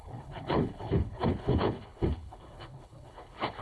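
Cable being dragged through a ceiling cavity, rubbing and knocking against the metal framing: a quick run of about five knocks and scrapes in the first half, then one more near the end.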